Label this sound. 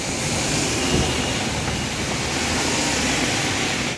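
rain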